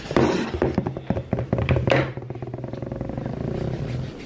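A few sharp knocks and thuds as a handheld camera is moved and set down on a table, then a tissue rubbing on a fleece sleeve to wipe off a food stain. A low steady hum sits under the knocks and stops about three and a half seconds in.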